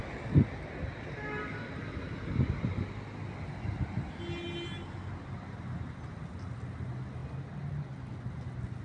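Street traffic running below, with two short car-horn toots about 1.5 s and 4.3 s in, and a low steady vehicle engine drone through the second half.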